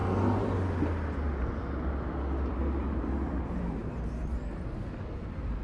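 A car driving past on a city street, its engine hum and tyre noise loudest about half a second in and then easing into steady street traffic noise.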